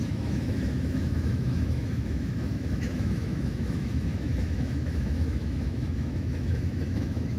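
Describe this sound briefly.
Freight cars of a mixed manifest train rolling past: a steady rumble of steel wheels on the rails.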